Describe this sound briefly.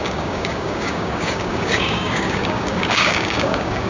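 Stray cats meowing while they eat dry food from plastic tubs.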